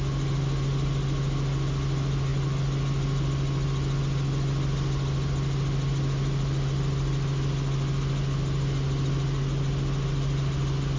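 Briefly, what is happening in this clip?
Helicopter in steady flight: a loud, constant engine-and-rotor drone with a strong low hum and fainter steady tones above it, unchanging throughout.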